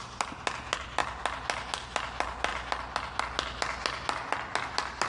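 A steady run of sharp ticks, evenly spaced at about four a second, that starts and stops abruptly.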